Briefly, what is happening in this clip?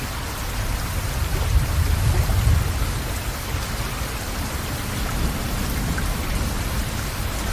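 Steady, heavy rain with low rolls of thunder.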